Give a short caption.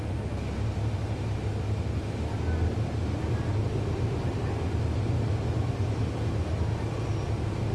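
Inside a 2011 NABI 40-SFW transit bus under way: its Cummins ISL9 diesel engine and drivetrain run with a steady low rumble.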